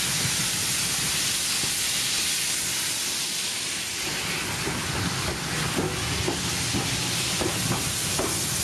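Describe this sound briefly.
Steam tank locomotive No. 85 running in with its train, growing steadily louder as it approaches.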